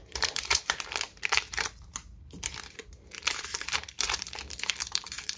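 Thick foil booster-pack wrapper crinkling and crackling in the hands as fingers work at tearing it open, with a brief lull about one and a half seconds in.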